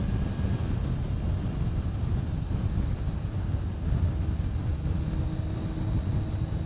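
Yamaha YZF600R's inline-four engine running at a steady cruise, with wind rushing over the microphone.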